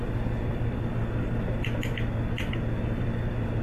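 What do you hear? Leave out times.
A few light clicks of plastic espresso-maker parts being handled.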